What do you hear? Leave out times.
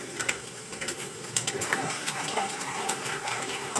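Dals, peanuts and mustard seeds frying in ghee in a non-stick pan: a steady sizzle with frequent sharp crackles and pops, stirred with a wooden spatula.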